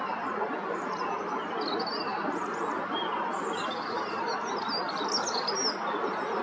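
Small songbird singing high, thin chirps and short twittering phrases, louder about five to five and a half seconds in, over a steady background noise.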